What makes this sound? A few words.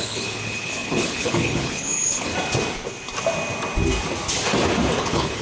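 production machine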